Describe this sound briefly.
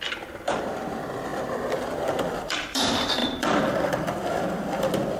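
Skateboard wheels rolling along a concrete ledge with a steady rolling noise.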